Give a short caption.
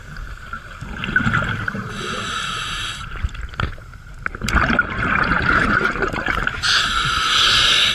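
A diver breathing through a scuba regulator underwater.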